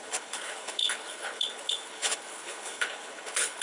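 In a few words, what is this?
Geiger counter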